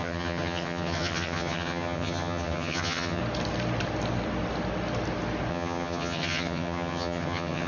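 Thick strawberry gelatin mixture with strawberries poured from a glass measuring pitcher onto angel food cake in a foil pan: faint wet squishing and plopping, with brief louder splats about 1.5, 2.5 and 6.5 seconds in, over a low steady hum.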